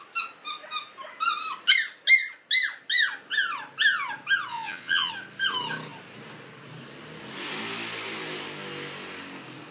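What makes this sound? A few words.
puppy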